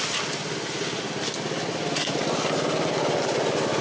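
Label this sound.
leaf litter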